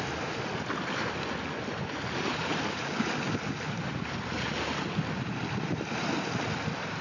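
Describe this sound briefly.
Wind buffeting the microphone over choppy water, a steady rushing noise that swells in gusts now and then.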